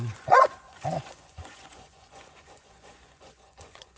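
Belgian Malinois baying a hog, barking at it where it is held in the brush: two sharp barks in the first second and a weaker, lower bark just after.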